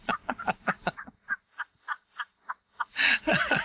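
A person laughing: a quick run of short laugh pulses that slows and fades over the first three seconds, then a louder burst of laughter near the end.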